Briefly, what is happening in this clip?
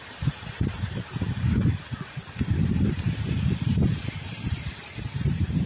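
Strong, gusty cyclone wind.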